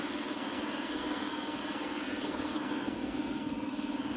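Three-rail O gauge model train running along its track close to the microphone: the steady hum of its electric motor and wheels with a fast, even flutter.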